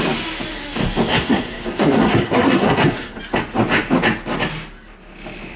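Baseboard trim being pried off a wall with a bar: irregular scraping, rubbing and knocking of the trim against the wall and floor, easing off near the end.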